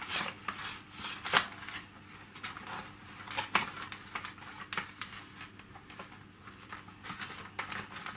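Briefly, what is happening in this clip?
Damp cloth rubbing and wiping over the plastic of a Dyson V7 Motorhead cleaner head, with irregular rustles and light clicks as the parts are handled.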